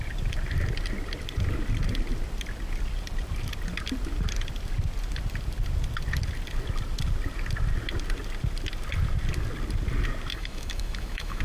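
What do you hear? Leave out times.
Underwater sound picked up by a submerged camera: a low rumble of moving water with scattered sharp clicks and crackles at irregular moments.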